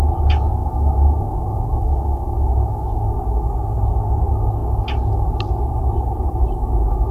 Rytmečio g., Karkiškės, Lithuania - Water tower ladder drone
Dual contact microphone recording of the metal ladder of a water tower. Wind, general ambience and occasional traffic sounds are resonating and blending into a low frequency drone.